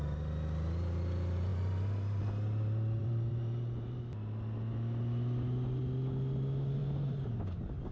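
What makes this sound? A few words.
motorcycle engine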